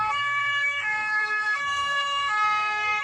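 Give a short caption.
German two-tone emergency-vehicle sirens (Martinshorn) alternating steadily between two pitches, with engine rumble.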